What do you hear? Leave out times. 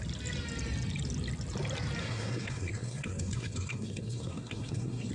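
Shallow water in a flooded rice paddy trickling and lapping, with many small drips and ticks.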